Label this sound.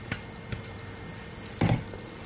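plastic jug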